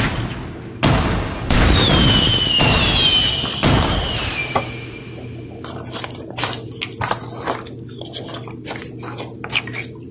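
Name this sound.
wooden spoon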